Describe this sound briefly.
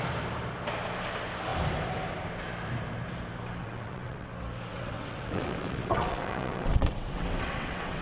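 Ice hockey play on an indoor rink: skates scraping the ice over a steady low hum.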